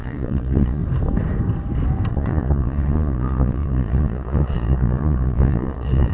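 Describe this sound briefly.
Wind rushing over a chest-mounted action camera's microphone as a mountain bike rolls along a dirt trail, its tyres and frame jolting and rattling over bumps.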